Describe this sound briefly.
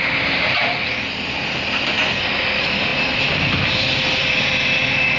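Side-loader garbage truck running steadily while its automated arm lifts and tips recycling bins into the hopper.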